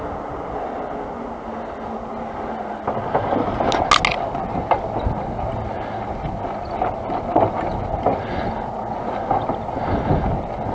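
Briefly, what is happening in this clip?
Mountain bike rolling along a paved path: a steady hiss of tyre and rushing air.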